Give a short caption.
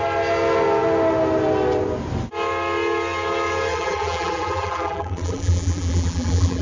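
Freight diesel locomotives running light sound a multi-chime air horn in four blasts, the third a little shorter. A low diesel engine rumble and rushing train noise fill the gaps between the blasts.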